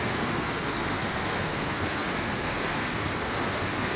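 Steady rush of fast-flowing river water pouring through a rock gorge.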